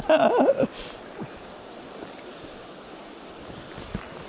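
River water running over a shallow rocky riffle: a steady rushing hiss.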